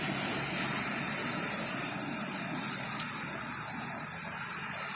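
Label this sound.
rain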